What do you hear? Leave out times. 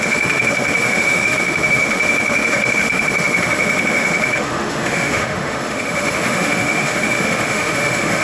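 Milling machine spindle starting up and running a boring head.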